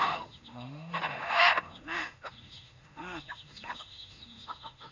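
Chickens clucking while being held and handled, with one loud squawk about one and a half seconds in.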